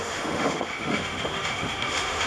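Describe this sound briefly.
Steady, loud diesel engine rumble with a dense rattle from a large container ship and the harbour tug working beside its hull.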